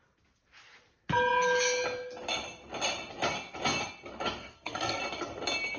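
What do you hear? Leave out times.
Metal-on-metal clinks from a wrench and the steel tire-changer stand.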